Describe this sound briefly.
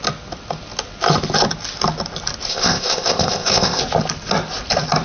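Hammer blows on a steel punch set in the pivot of a rusty switchblade lying on an anvil.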